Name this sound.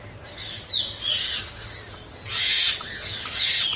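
bird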